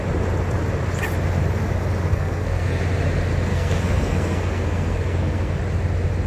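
Steady outdoor wind and surf noise at the shoreline, with a low steady rumble underneath and a single brief click about a second in.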